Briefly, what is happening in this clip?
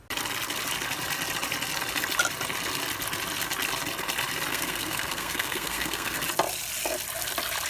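Tap water running steadily while fresh mint leaves are washed to rinse out sand.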